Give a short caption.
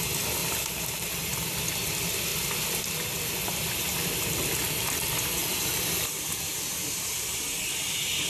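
Hot water and melted beeswax draining out of a wax-rendering kettle through the slumgum and filter screen into a bucket: a steady hiss with a watery trickle, with a few light clicks of the pliers on the screen.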